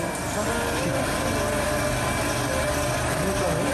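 A steady machine hum with a few constant tones running under it, and faint voices near the end.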